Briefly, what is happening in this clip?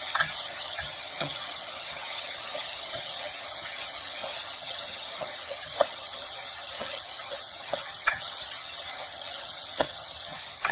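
Chicken curry frying in its pot: a steady sizzling hiss with scattered sharp pops and clicks. The chicken is cooking in oil and spices before any water is added.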